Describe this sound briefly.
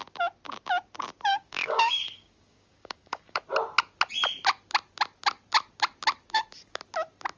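Blue Indian ringneck parakeet giving long runs of short, squeaky chirps that dip in pitch.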